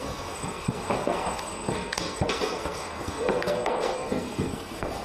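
Wooden rolling pins rolling and knocking on a table as samosa dough is rolled into thin sheets: a handful of sharp knocks spread over a steady background hum.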